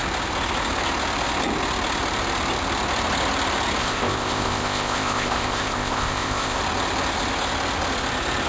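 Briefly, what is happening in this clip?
Heavy-haulage truck diesel engines idling steadily.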